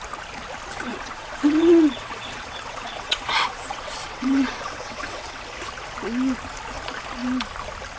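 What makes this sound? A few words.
eating sounds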